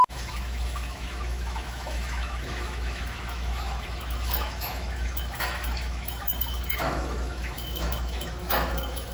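Salt water being poured from a plastic jug into a glass aquarium, with irregular splashes and drips over a low steady hum. A brief steady beep at the very start.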